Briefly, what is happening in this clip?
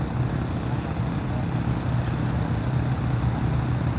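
Radio-controlled model airplane's small engine and propeller running as the plane flies.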